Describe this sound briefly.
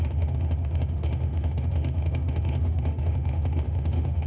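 Drag radial race car's engine idling loud and steady, a deep low rumble as the car sits and rolls slowly.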